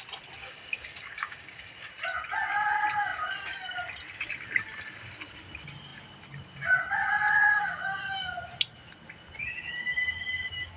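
A rooster crowing twice, each crow about a second and a half long, with a higher call near the end. Under it, water splashes and drips as tomatoes are rubbed clean by hand in a plastic bowl.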